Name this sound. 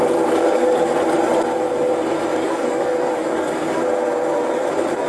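drill press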